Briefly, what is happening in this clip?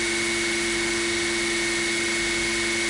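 Electric radio-control scale helicopter heard from a camera inside its cockpit in flight: a steady motor and drive-gear whine holding one pitch over rotor and wind noise.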